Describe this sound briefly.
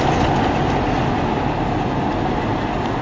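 A West Coast Railways Class 47 diesel locomotive running past with its train.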